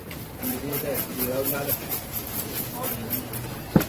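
Voices talking over a steady low hum, then one heavy chop of a large knife into a wooden chopping block near the end.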